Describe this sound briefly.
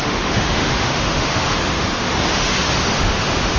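Ocean surf washing and breaking against rocks, a steady rushing wash, with wind buffeting the microphone.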